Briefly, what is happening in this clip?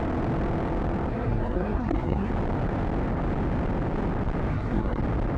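Kawasaki KLX250S supermoto's single-cylinder four-stroke engine running at road speed.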